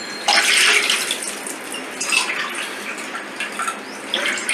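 Water poured from a steel tumbler into a frying pan, splashing in a few short pours.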